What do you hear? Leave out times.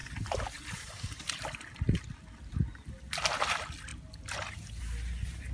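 A hand splashing and sloshing in a muddy, water-filled crab hole, digging through wet mud.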